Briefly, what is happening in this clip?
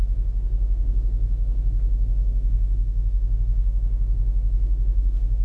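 BMW F90 M5's twin-turbo V8 idling through a Capristo valved exhaust with the valves open: a steady low rumble.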